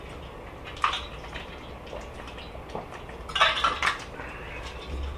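Someone taking a drink from a water bottle: small clicks and knocks from the bottle and its flip-top lid, with a louder clatter of knocks about three and a half seconds in.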